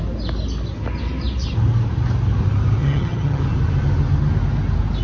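Small birds chirping in quick gliding notes, then the low, steady hum of street traffic from about one and a half seconds in, with a few more chirps near the end.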